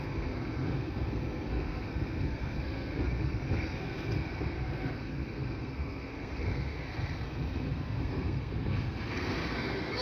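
Steady low rumble and rattle of a moving electric commuter train, heard from inside the carriage. Near the end a person bursts into loud laughter, several quick bursts that are louder than the train.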